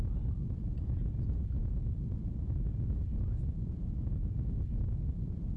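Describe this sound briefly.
Loud, steady low rumbling drone with no rhythm, a continuous soundscape.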